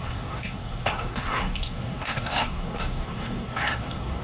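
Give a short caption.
Wooden colored pencils clicking and clacking against one another and on the desk as they are picked up, swapped and set down.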